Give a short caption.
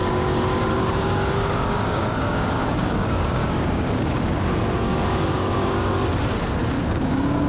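Dirt-track race car's engine at racing speed, heard from inside the cockpit, its revs climbing along the straights and dropping back into the turns, over and over as it laps.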